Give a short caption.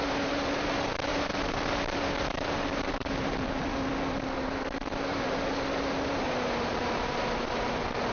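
Onboard sound of an RC foam model plane's motor and propeller: a loud, steady drone with a rushing noise of air over the microphone.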